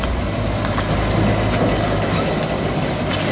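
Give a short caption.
Hino 500 FM320TI tractor truck's diesel engine running as it pulls a lowboy trailer slowly over a rutted dirt road, growing steadily louder as it approaches.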